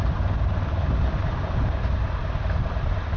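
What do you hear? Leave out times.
Steady wind rumble on the microphone of a camera riding along on a bicycle, mixed with the noise of road traffic.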